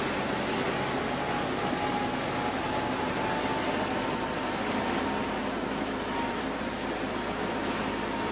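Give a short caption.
Steady engine and road noise of a WWII-era military vehicle, heard from on board as it drives in convoy.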